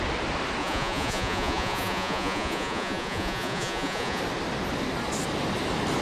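Ocean surf breaking on the beach, with wind buffeting the microphone: a steady rushing noise.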